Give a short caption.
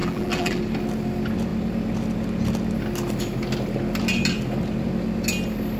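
Kubota mini excavator's diesel engine running steadily while it digs, with scattered clinks and knocks from the bucket working in rocky dirt.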